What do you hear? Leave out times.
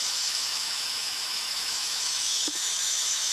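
Heat gun running on its high setting, a steady hiss of blowing hot air as it shrinks wrap over a battery pack.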